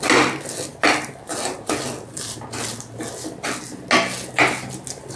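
Wooden spatula scraping and stirring a thick semolina and mashed-potato mixture around a nonstick kadhai, in a series of irregular scraping strokes. The semolina is being cooked on low heat until it soaks up the water and binds into a dough.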